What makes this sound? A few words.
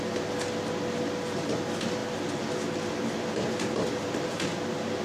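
appliance hum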